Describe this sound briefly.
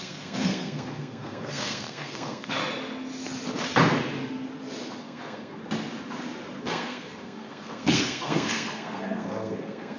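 Boxing-gloved punches and kicks landing during light sparring.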